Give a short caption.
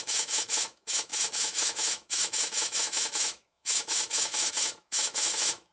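Stuart Double 10V model steam engine running fast on compressed air.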